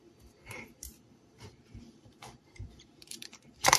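Plastic screw cap being twisted open on a PET bottle: a scatter of small, separate clicks and crackles as the cap turns, with a louder cluster of clicks near the end.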